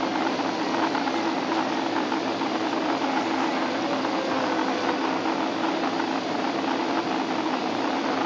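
Steady cabin noise of an airplane in flight on its landing approach: a constant engine drone under an even rush of air.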